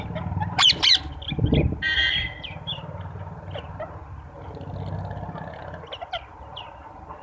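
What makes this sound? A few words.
parakeet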